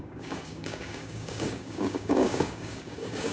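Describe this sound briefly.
Cardboard box being opened by hand: the lid slides and rubs against the box in a few scraping strokes.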